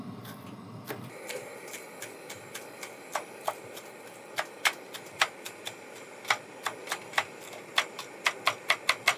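Chef's knife chopping green onions on a cutting board: sharp knocks of the blade striking the board, a few spaced out at first, then quickening to about five a second near the end.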